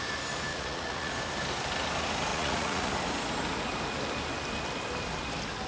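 Street traffic: a steady rush of passing vehicles that swells a little about halfway through.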